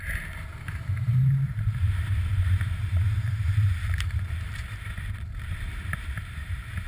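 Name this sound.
snowboard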